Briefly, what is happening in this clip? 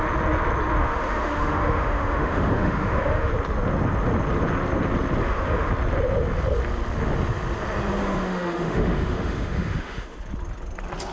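ENGWE X24 e-bike ridden at speed off-road: a steady rush of wind on the microphone and tyre noise.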